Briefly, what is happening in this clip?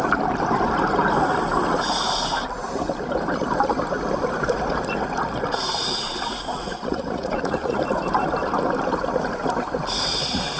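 Scuba diver breathing through a regulator underwater: a continuous bubbling rumble.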